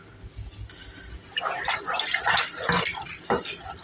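Wooden spoon stirring flour into a pot of milk and melted butter: wet stirring with a few sharp knocks against the pot, starting about one and a half seconds in.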